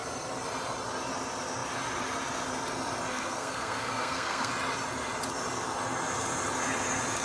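Handheld butane torch flame hissing steadily as it is played over snake skin, burning off the scales.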